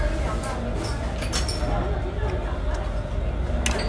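Restaurant dining-room hubbub: background voices over a low hum, with a few sharp clinks of china tableware, the loudest just before the end.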